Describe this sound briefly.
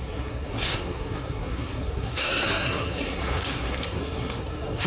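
Hands handling packaging film and parts of a pillow-type flow-wrapping machine.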